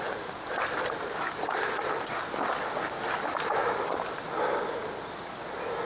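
Footsteps through forest undergrowth: irregular crunches and rustles of leaf litter and plants underfoot.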